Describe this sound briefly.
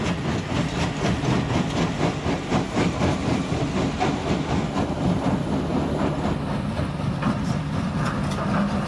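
Heavy diesel machinery at a stone-crushing site: a mobile crusher and large excavators running as one steady, deep drone. Over it runs a continuous rattling clatter of rock being fed and crushed.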